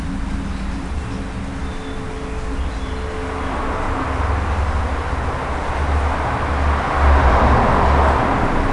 Inside an highway bridge. This is the sound of the expansion joint. I'm just below and cars are driving fast.
Belgium, 11 April 2016